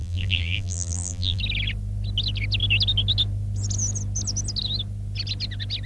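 Small birds chirping in quick runs of high twittering notes, over a steady low hum.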